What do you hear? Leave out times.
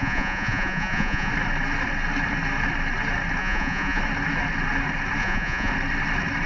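Dirt-track race car's engine idling steadily, heard from inside the cockpit.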